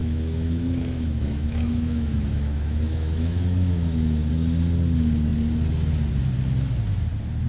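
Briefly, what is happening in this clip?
Polaris RZR side-by-side engine revved hard over and over while stuck in a deep mud hole, its tyres spinning in the water, the pitch rising and falling repeatedly.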